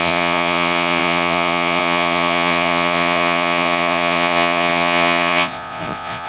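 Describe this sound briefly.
Texturing tool cutting a spinning walnut acorn-box cap on a wood lathe, giving a steady pitched buzz with many overtones as it puts a ripple texture into the wood.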